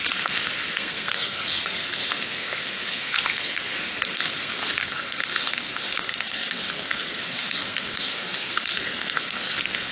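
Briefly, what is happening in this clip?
Steady rain hissing on a puddle.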